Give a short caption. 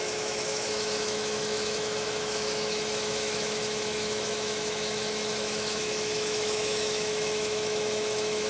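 Crankshaft grinder running, its wheel and the Cummins L10 crankshaft turning with coolant flowing over the journal: a steady machine hum with a hiss of liquid.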